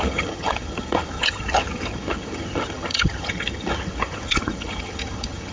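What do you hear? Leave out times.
A person chewing and biting into grilled field rat eaten by hand, with irregular sharp crunches, a few much louder than the rest.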